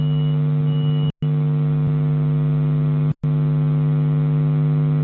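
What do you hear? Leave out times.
Steady electrical mains hum picked up by the nest-box camera's audio, a low buzzing drone with several overtones, cutting out for an instant several times. No sound from the barn owl stands out.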